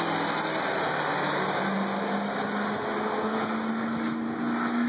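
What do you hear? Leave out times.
Race car engine running at speed around an oval track, its note slowly rising and falling as the car accelerates and eases off.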